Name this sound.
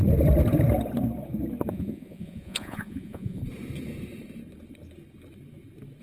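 underwater bubbles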